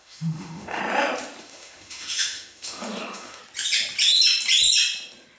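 Pet animals calling: a short, lower call about half a second in, a few softer calls, then a run of loud, high-pitched cries between about four and five seconds in.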